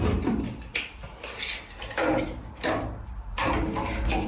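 A few faint, separate knocks and clicks: wooden batten and tools being handled against the hull lining.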